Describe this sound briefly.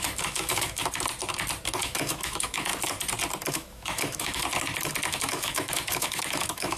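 Fast, continuous typing on a Corsair Strafe RGB mechanical keyboard with clicky Cherry MX Blue switches.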